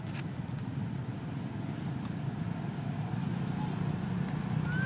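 A young macaque gives one short, high crying call near the end, rising then falling in pitch, over a steady low background rumble. A single sharp click about half a second in.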